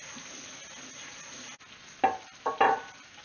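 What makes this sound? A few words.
frying pan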